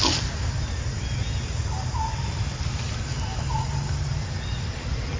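Outdoor ambience with a steady low rumble. A sharp, brief noise comes just after the start and is the loudest thing heard. Faint short animal chirps follow, about two and four seconds in.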